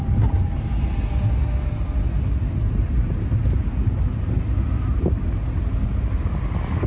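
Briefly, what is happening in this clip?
Car moving along a road, heard from inside the cabin: a heavy low rumble of wind and road noise.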